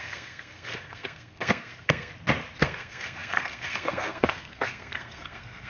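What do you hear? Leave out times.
Kraft-paper bubble-lined mailer envelope handled and pressed by hand.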